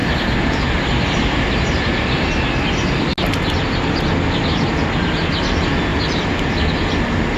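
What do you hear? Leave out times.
Steady outdoor background noise of wind and distant traffic, with scattered faint high chirps, as heard from a high-rise balcony.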